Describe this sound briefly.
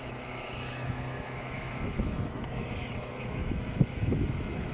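A steady mechanical hum, like a small motor or engine running.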